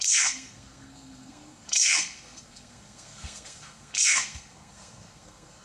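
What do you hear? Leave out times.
Young long-tailed macaque screaming in pain as its wounds are cleaned.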